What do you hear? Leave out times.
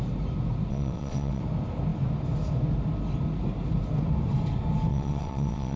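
Inside a Kawasaki–CRRC Sifang C151A metro train on the move: a steady low rumble of wheels and running gear, with a faint motor whine coming and going.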